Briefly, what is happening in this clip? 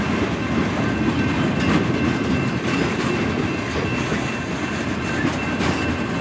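Freight train of boxcars rolling past, a steady rumble with wheels clacking over the rail joints.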